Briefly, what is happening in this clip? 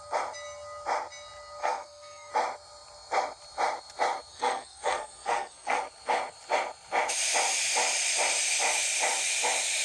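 TCS WOW Sound decoder in a Bachmann 2-8-4 Berkshire model locomotive playing steam exhaust chuffs that quicken steadily as the engine gets under way with its train.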